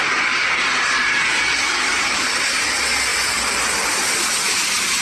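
Twin-engine Airbus A350 airliner's jet engines passing low overhead on approach with gear down: a loud, steady rush with a faint whine.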